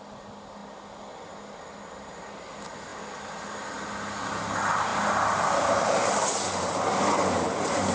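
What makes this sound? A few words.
train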